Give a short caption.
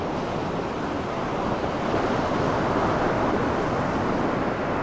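Ocean surf breaking steadily on a sandy beach.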